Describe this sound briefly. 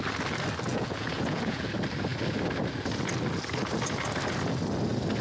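Mountain bike rolling down a dry dirt trail: wind buffeting the action camera's microphone over the rumble of the tyres, with frequent small rattles from the bike over bumps.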